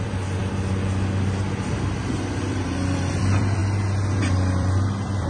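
Cat 330DL track excavator's C9 six-cylinder diesel running steadily under load as the upper structure swings round, a constant low engine drone that grows slightly louder in the middle.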